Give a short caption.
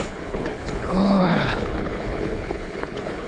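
Wind buffeting the action-camera microphone during a ride on an electric mountain bike on a dirt trail, with a steady rolling noise underneath.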